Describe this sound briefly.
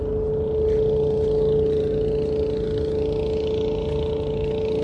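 Steady engine drone with a constant humming tone over a low rumble.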